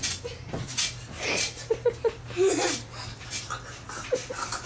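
Young boy panting hard and making breathy, wheezy voice noises and quick giggles while bouncing on a bed, with a burst of three short yelps about two seconds in.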